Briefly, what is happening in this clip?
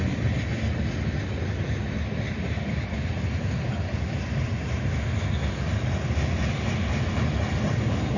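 Freight train of centerbeam flatcars loaded with lumber rolling past: a steady, deep rolling noise of steel wheels on the rails, without letup.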